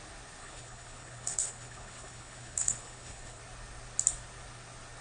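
Three faint computer mouse clicks, each a quick press-and-release, about a second and a half apart, over a steady low hum.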